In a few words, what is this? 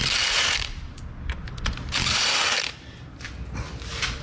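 drill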